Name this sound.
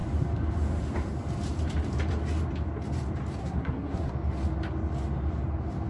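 kitchen handling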